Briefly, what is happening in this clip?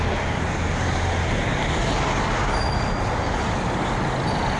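City street traffic.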